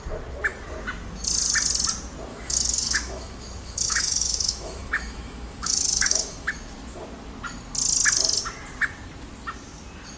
Saint-Martin-de-Nigelles, France - Blackbirds fighting
On the forest a very hot summer day, a lot of mosquitoes, and two blackbirds fighting. It's a territorial fight involving two males.
19 July 2018, 11:30